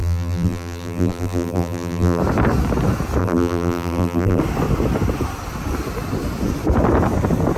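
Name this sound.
wind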